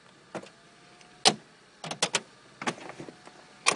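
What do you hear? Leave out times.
A series of sharp clicks and knocks, about eight spread unevenly, some in quick pairs, as the ignition key of a Mercedes R129 500SL is turned off, pulled out and turned back on to reset the soft-top system.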